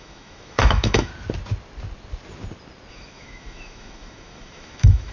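Fiskars X25 splitting axe swung one-handed into firewood: a sharp hit about half a second in, followed by a short clatter of split pieces, then another sharp knock of wood near the end.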